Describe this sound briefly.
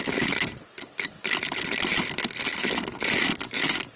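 Vacuum cleaner nozzle and metal wand working through a bin of small hard pieces such as letter tiles and beads: loud, irregular bursts of rattling and clattering as the pieces are stirred and drawn into the wand.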